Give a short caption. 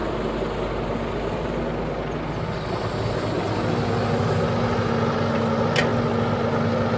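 Diesel engines of a Caterpillar hydraulic excavator and a dump truck running steadily while the excavator digs and loads soil, the engine note shifting a few times. There are a few short sharp knocks along the way.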